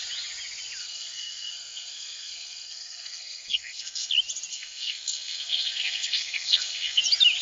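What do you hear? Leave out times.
Many birds chirping together, short high calls overlapping in a dense chorus.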